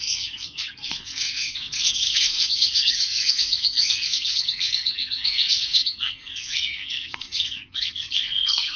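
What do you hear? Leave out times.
Budgerigars chattering and warbling without pause, a dense run of quick chirps and warbles: the chatter of a courting pair.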